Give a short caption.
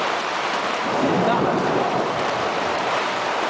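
Heavy rain falling steadily on a moored sailboat's cockpit cover and deck.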